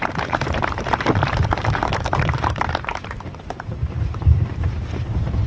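Audience applauding, the clapping thinning out and dying away about three to four seconds in.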